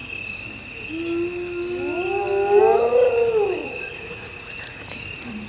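Spotted hyena giving one long, low whooping call that rises slowly in pitch and then falls away, starting about half a second in.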